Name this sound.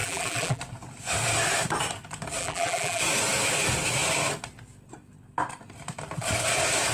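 food processor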